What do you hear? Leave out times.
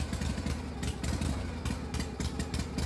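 Small single-cylinder stationary engine sound, running steadily with a fast, even putter.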